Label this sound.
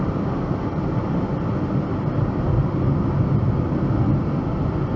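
car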